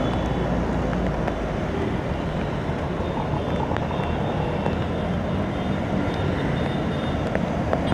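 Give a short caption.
Wet-road city traffic in steady rain: cars, motorbikes and autorickshaws passing with engine noise and tyre hiss on the water, under an even hiss of rain.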